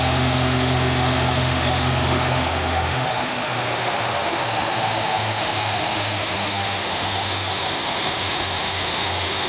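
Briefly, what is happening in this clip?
The OV-10D+ Bronco's Garrett T76 turboprop engines running on the ground with propellers turning, during an engine-trim run.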